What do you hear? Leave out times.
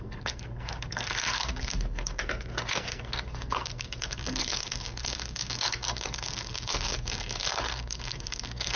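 A trading-card pack's plastic wrapper being torn open and its cellophane inner wrap crinkled by hand as the cards are taken out.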